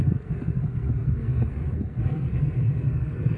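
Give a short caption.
Steady low rumble of cockpit noise in a Cessna Citation XLS business jet, with scattered light knocks and rattles.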